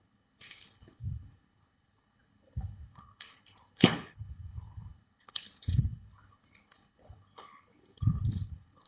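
Kitchen handling sounds as dough is worked on a wooden board with a pizza cutter: about half a dozen soft thumps and scattered sharp clicks and light clinks, the sharpest click about three and a half seconds in.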